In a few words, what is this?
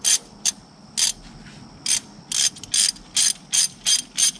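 ratchet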